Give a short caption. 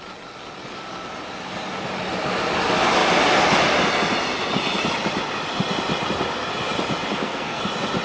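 Electric-hauled container freight train passing close by.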